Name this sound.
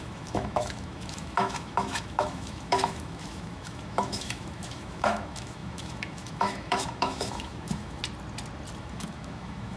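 spatula stirring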